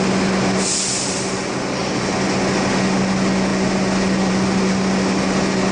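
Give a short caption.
New York City Subway R62 train standing in the station: a steady electrical hum from the idling cars, broken by three short hisses of released air.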